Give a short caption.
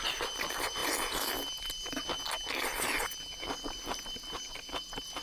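Close-up eating sounds: chewing and mouth clicks.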